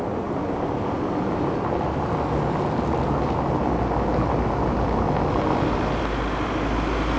Berlin: Vermessungspunkt Maybachufer / Bürknerstraße - Klangvermessung Kreuzkölln ::: 10.07.2010 ::: 04:25